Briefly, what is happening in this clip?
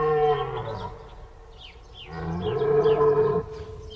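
A large deer bellowing.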